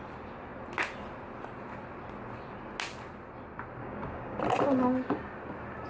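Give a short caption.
Slime being kneaded and stretched by hand.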